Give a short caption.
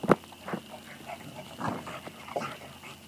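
A beagle and a black lab–bluetick hound mix play-fighting: short dog huffs and grumbles among scattered scuffling knocks.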